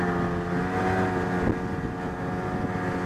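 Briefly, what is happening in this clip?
Snowmobile engine running steadily while riding along a trail, its note rising and falling a little as the throttle changes.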